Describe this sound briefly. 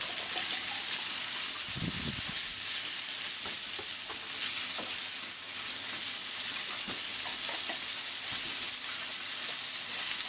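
Beef and sliced onion sizzling in a frying pan, a steady hiss, with now and then a short knock or scrape as chopsticks stir the food against the pan.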